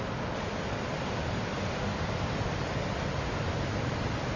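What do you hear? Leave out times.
Ocean surf on the reef, heard as a steady, even rushing noise with no separate wave crashes.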